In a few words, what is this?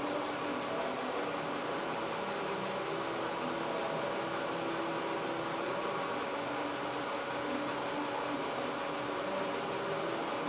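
lathe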